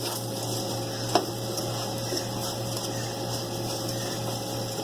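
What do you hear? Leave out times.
Red lentils, carrot and onion sizzling steadily in olive oil in a nonstick frying pan as they are stirred.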